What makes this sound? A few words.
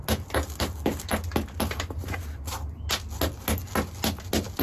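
hammerstone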